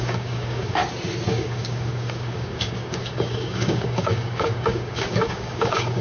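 Light clicks and taps of plastic kit parts being handled as a screwdriver turns small screws into a plastic toy motor housing. The scattered clicks come more often in the second half, over a faint low steady hum.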